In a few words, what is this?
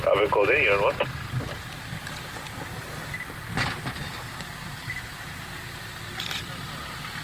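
two-way radio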